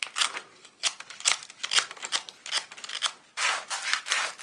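Diesel glow plug being rubbed clean with sandpaper to scour off carbon: quick scratchy back-and-forth strokes, about two or three a second.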